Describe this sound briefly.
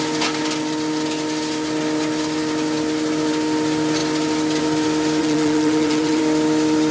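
Model 198 hammer mill with a 5.3 hp single-phase electric motor running at speed with a steady drone and a few constant pitched tones, grinding wood sawdust and chunks fed into its hopper through a 2 mm screen. A few faint ticks break through the steady noise.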